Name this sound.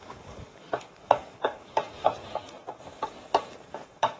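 spatula stirring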